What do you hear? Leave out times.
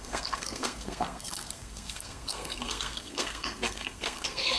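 Close-miked chewing and mouth sounds of a person eating spicy kimchi tuna rice, made up of many small, irregular clicks and crackles.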